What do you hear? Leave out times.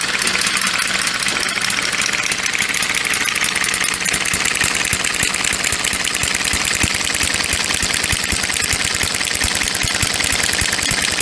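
Model inline twin-cylinder four-stroke engine, with its valves mounted below the cylinders, running steadily with a rapid, even clatter.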